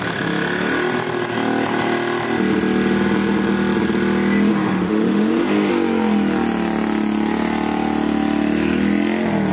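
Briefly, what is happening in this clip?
Motorcycle engine running a homemade fogging machine through a long extended exhaust pipe, revved up and down repeatedly while insecticide-laced fuel is fed in and burned into smoke. Later it settles into steadier, louder running as the bike rides off.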